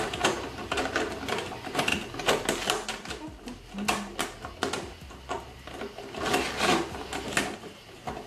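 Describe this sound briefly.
Thin plastic panels of a stackable shoe box clicking, knocking and rattling as a white-framed panel is pushed and forced into the grooves of the box, a tight fit.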